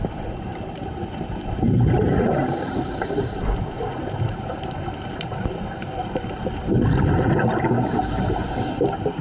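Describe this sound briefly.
Scuba regulator breathing heard underwater.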